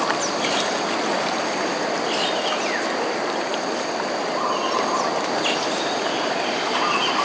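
Steady rush of flowing canal water, with a few short, faint high chirps scattered through it.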